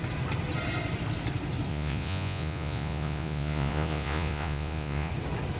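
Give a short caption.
Steady low mechanical rumble.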